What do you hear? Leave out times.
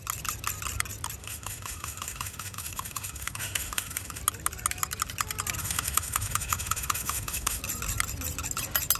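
A metal utensil scraping rapidly and steadily against a metal cooking pot, which rings under the strokes.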